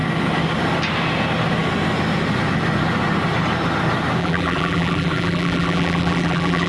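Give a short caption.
Steady mechanical drone of heavy construction machinery: a constant low hum with a thin higher whine above it.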